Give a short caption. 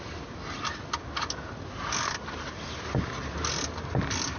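Ratchet spanner clicking as it is swung back and forth, backing a thread tap out of a freshly cut drain-plug thread.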